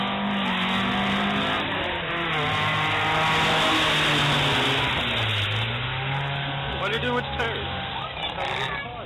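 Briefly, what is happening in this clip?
Classic Ford Escort drift cars running hard round a kart track, their engines revving up and down again and again, with tyres squealing and skidding at times.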